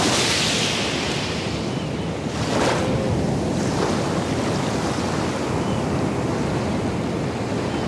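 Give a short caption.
Ocean surf breaking and washing over shallow water on a sandy beach, a steady wash of noise.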